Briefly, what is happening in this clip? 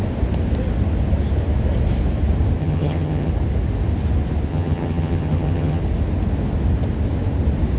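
Steady low outdoor rumble with faint voices of players now and then, and a few light knocks.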